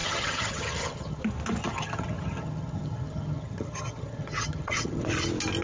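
Cooking utensils and metal bowls being handled: a clatter at the start, then scattered sharp clinks and knocks around one and a half and four and a half seconds in, over a steady low hum.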